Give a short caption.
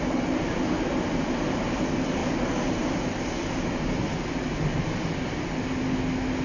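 Moscow metro 81-765/766/767 'Moskva' train heard from inside the passenger car as it runs through a tunnel: a steady rumble and rush of wheels and air.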